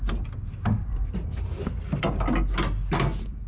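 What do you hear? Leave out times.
Handling clatter around a pickup bed: a string of knocks and clacks as a long metal cargo bar is lifted and bumped against the plastic bed liner and tailgate.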